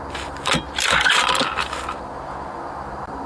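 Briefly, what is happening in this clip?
Five shots from a custom 6.5 Creedmoor bolt-action precision rifle. Each is a sharp crack with a ringing tail.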